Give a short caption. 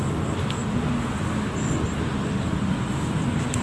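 Outdoor ambience: a low steady rumble with faint, scattered bird chirps.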